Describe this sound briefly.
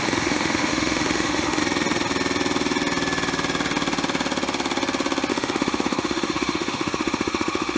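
Modified toy washing machine's motor and drum at full-speed spin, with a loud, steady whine.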